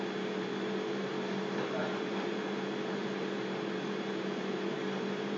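Steady electrical hum with a constant hiss underneath, unchanging throughout.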